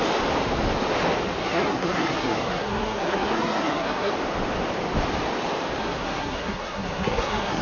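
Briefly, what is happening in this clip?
Waves washing on the shore, with wind noise on the microphone, as a steady rushing noise.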